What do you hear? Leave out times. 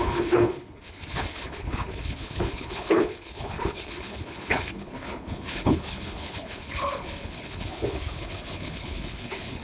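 Sandpaper rubbed by hand over a wood-sealed teak-veneer cupboard door, in steady scrubbing strokes with a few sharp knocks, the sanding done before polish.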